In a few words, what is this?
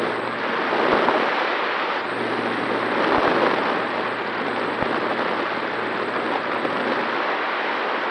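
wind noise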